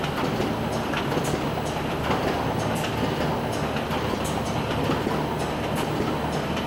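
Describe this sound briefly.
Adco 15D105 horizontal cartoner running: a steady mechanical clatter of many quick clicks over a constant hum as it moves cartons along.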